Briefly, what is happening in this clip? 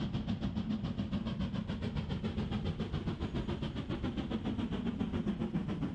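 Model steam locomotive and its coaches running along the layout's track: a steady rumble with a fast, continuous clatter of wheels on rail.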